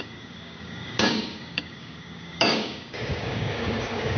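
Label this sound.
hammer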